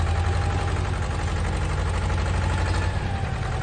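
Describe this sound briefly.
Heavy construction-machinery engine running steadily at idle, a deep, even rumble with a faint wavering higher whine coming and going.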